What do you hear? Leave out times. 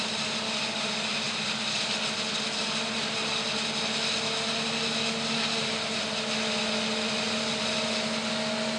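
New Holland FR9060 forage harvester chopping maize, with a Volvo tipper truck driving alongside under the spout.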